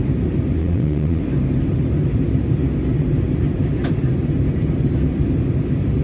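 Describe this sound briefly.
Steady cabin noise of an easyJet Airbus A320-family airliner in flight, its engines and rushing air heard from a window seat as an even low drone, with two faint clicks.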